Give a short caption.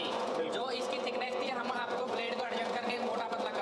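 Electric potato slicing machine running with a steady motor hum, with people talking over it.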